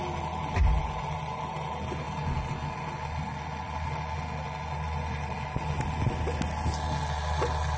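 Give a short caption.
Small homemade Hall-sensor brushless motor spinning a plastic propeller, a steady faint whir with hiss.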